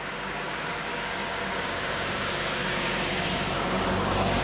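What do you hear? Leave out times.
A motor vehicle driving past.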